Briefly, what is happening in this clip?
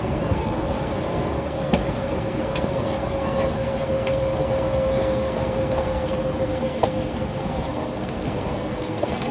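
Cabin sound of an E2-series Shinkansen train running slowly into a station.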